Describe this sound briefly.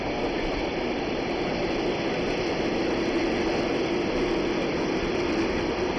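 Container freight train rolling past on the rails.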